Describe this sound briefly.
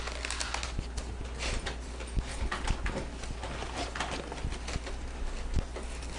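Large fresh banana leaves rustling and crinkling as they are handled, unfolded and laid flat by hand on a wooden cutting board, with scattered soft taps and knocks.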